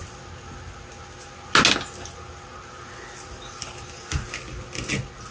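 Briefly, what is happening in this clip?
Burlap being handled and folded by hand: faint rustling.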